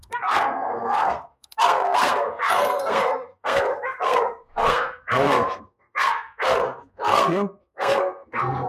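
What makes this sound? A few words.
dog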